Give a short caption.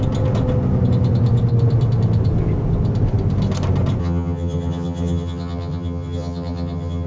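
Nissan Diesel KL-JP252NAN city bus's diesel engine, heard inside the cabin, pulling away and rising in pitch through several gear changes.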